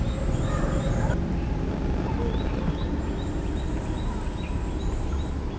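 Outdoor ambience: a bird repeats a short high chirp about three times a second, over a high steady buzz that stops and starts, with a low rumble of wind underneath.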